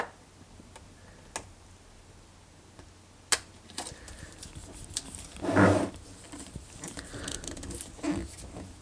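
Clear plastic flap being handled and pressed onto the tops of two sealed lead-acid batteries: scattered light clicks and crinkles, with one louder handling noise about five and a half seconds in.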